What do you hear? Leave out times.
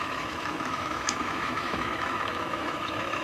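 Model Class 08 diesel shunter running along the layout's track with track panel carrier wagons in tow.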